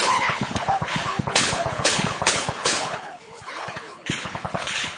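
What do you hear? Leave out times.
Rifle gunfire crackling in rapid bursts, with men shouting over it.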